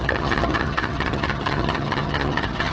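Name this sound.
rail tractor engine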